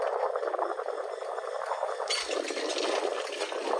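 Breeze blowing against a chairlift tower: a steady rushing with a faint crackle, turning brighter and hissier about two seconds in.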